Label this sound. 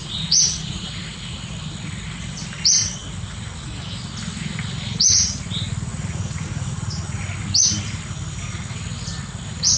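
bird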